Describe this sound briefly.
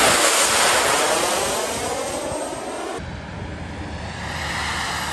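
Radio-controlled J-10 model jet flying a low pass overhead.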